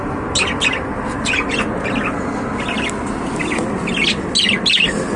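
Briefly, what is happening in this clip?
Budgerigars chirping, with short, sharp calls scattered irregularly over a steady background hum.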